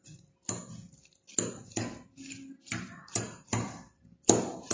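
A steel spoon stirring fruit salad and cream in a glass bowl, clinking against the glass about two or three times a second.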